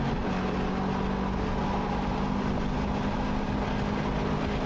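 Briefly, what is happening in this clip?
Acura Integra four-cylinder engine heard from inside the car at track pace, over steady wind and road noise.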